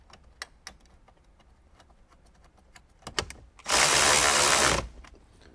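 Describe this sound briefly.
Cordless electric ratchet driving 10 mm bolts to secure a head-unit mounting body: two short bursts of the motor.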